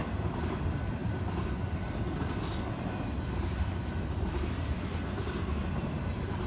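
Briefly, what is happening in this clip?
Double-stack intermodal container cars of a fast freight train rolling past: a steady rumble and rattle of steel wheels on rail.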